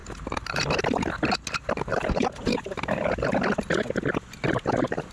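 Lug nuts being worked loose on a Bobcat S175 skid steer's wheel with a wrench and long breaker bar: irregular metal clicks and scrapes.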